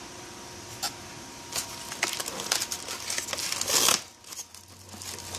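Plastic packaging bag crinkling and rustling as it is handled and lifted out of a foam packing tray, in irregular crackles that are loudest about four seconds in, with a few light knocks in the first second.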